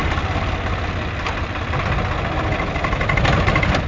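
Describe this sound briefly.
Swaraj tractor diesel engines running hard under load, pulling a loaded earth scraper through sand, the engine note swelling and easing.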